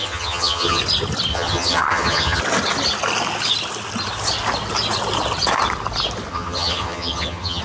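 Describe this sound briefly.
Birds chirping and singing in quick repeated notes over a soft wash of trickling, lapping water.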